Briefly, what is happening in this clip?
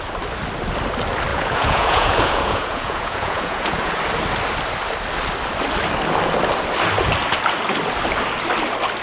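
Sea waves washing against the shore, swelling and falling back, with wind buffeting the microphone.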